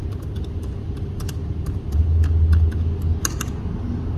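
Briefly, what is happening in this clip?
Typing on an ASUS laptop keyboard: irregular light key clicks over a steady low hum.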